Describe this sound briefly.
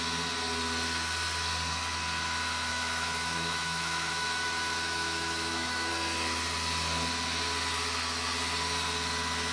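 Machine orbital sander running steadily, damp-sanding orange-peel texture out of car paint: a steady whine over a rushing noise.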